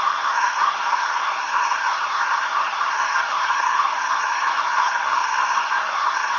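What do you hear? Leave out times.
Zimo sound decoder in a Roco model of an SBB Re 460 electric locomotive, playing the recorded strong ventilation-fan sound through the model's small loudspeaker.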